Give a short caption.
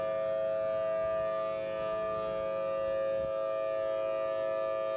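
Federal Signal Thunderbolt 1000ATSC rotating outdoor warning siren sounding a steady tone made of several pitches at once.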